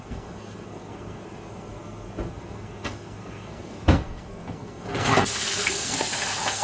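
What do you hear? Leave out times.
Scattered clinks and knocks of a metal spoon and pot over a low steady hum.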